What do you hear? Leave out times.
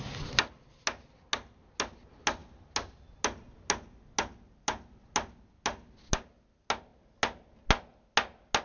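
Claw hammer driving nails into wooden roof battens.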